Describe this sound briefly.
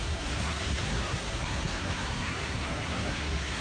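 Steady rain hiss with a low rumble underneath.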